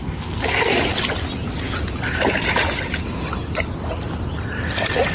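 Hooked smallmouth bass splashing at the water's surface as it is played in close, over steady lapping water, with a sharp tap about two and a half seconds in and another near the end.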